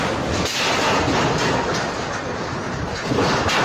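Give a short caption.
Large container-depot fire heard at close range: a loud, continuous rushing noise broken by repeated sharp cracks and bangs.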